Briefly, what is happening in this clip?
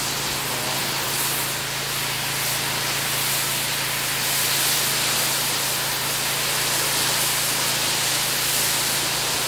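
Pressure washer spray wand jetting water onto a concrete sidewalk edge: a steady hiss of the high-pressure spray, with a low steady hum underneath.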